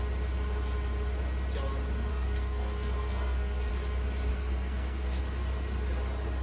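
Forklift engine idling steadily: a deep low drone with a thin steady hum above it, and a few light clicks.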